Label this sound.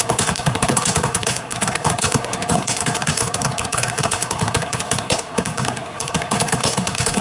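typewriter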